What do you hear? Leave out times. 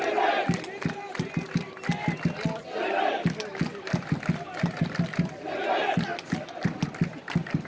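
Football crowd shouting and calling out.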